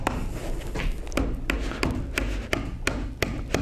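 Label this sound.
fibreglass moulding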